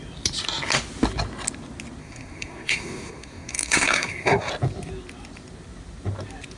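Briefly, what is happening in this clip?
Small plastic connectors and wire leads of a model-aircraft receiver and satellite receiver being handled and plugged together close to the microphone: scattered sharp clicks and short rustles with quiet gaps between.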